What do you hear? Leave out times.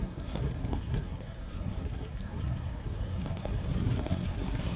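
Motorcycle on the move at road speed.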